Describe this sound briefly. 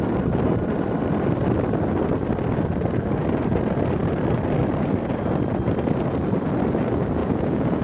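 Steady wind rush buffeting the microphone of a moving vehicle, mixed with the vehicle's running and road noise. The noise stays level throughout, with no separate events.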